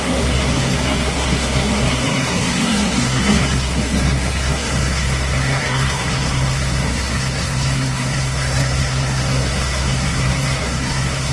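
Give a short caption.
Ferrari F430 Spider's 4.3-litre V8 running, its pitch rising and falling under throttle.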